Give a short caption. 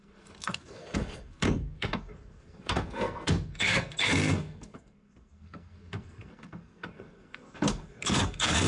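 Tool work on a pickup's engine bay while a cold air intake is fitted: several bursts of rapid clicking and knocking, separated by quieter gaps.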